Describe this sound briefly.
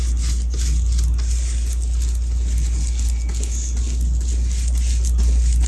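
A flat paintbrush wet with Mod Podge dabbing and stroking over tissue paper on a board: faint scattered ticks and light rustling over a steady low hum.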